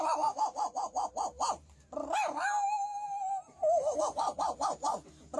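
A man imitating animal calls with his voice: a fast run of short yelping calls, about ten a second, then one long held call, then another fast run.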